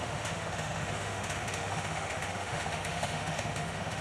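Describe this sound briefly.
Kummucit KM840/14 PRO ride-on meadow mower running steadily as it cuts through tall grass, its engine note even throughout.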